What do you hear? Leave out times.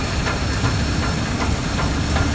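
Union Pacific 844, a 4-8-4 Northern steam locomotive, and its train rolling past with a steady rumble of wheels on rail.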